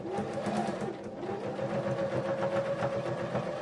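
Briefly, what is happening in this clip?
Electric sewing machine stitching in three runs. Its motor whine rises and falls in pitch as it speeds up and slows down.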